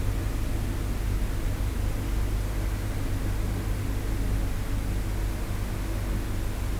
amsterdam, prinsengracht, inside hotel room
inside a hotel room, windws open the fan running
city scapes international - social ambiences and topographic field recordings
11 July 2010, 13:15